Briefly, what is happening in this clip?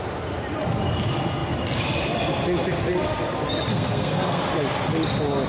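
Badminton rackets striking shuttlecocks.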